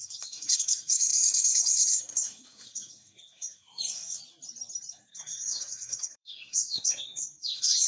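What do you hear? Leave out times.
Male olive-backed sunbird singing.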